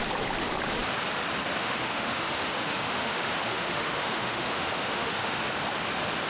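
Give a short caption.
Steady rushing of flowing water, an even hiss with no distinct splashes.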